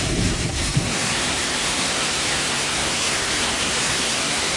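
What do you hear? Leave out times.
Steady hiss of water.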